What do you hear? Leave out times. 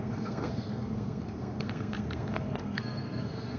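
Budgerigar biting into raw pumpkin: small scattered beak clicks and pecks against the terracotta saucer.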